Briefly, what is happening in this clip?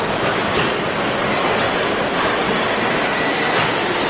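New York City subway train running past along the station platform at speed: a steady, loud noise of steel wheels on rail, with a faint high squeal from the wheels.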